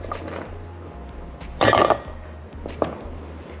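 Chunks of Milky Way bar dropped into a stainless steel pot of cream: a few soft knocks and plops, the loudest about two seconds in, over a steady low hum.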